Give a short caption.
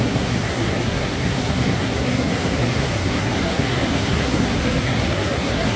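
Steady rushing of a river's flowing water, an even noise that holds the same level throughout.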